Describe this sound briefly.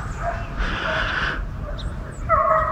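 A pack of deer hounds baying on a chase.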